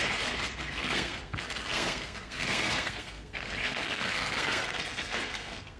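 Plastic mailer bag rustling and crinkling in irregular waves as it is torn open and a shoebox is pulled out of it.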